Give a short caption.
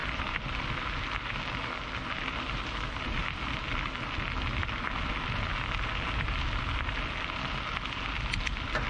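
Steady road and wind noise inside a moving car, a deep rumble under an even hiss that does not change.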